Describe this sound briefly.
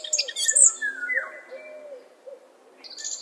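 Morning birdsong: several songbirds chirping and trilling in bouts.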